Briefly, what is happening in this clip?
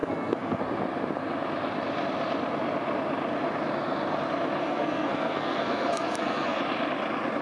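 GE AC4400CW diesel-electric locomotives with 16-cylinder engines working hard as they haul an empty coal train up a steep grade, a steady heavy drone and rumble that grows as the train approaches.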